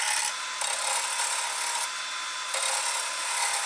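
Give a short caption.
Gouge cutting into a sugar maple blank spinning on a wood lathe, wood shavings tearing off.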